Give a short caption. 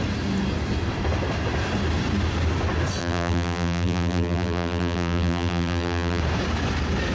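Freight cars of a long train rolling past at close range, steel wheels clicking over the rail joints in a continuous clickety-clack with a steady rumble.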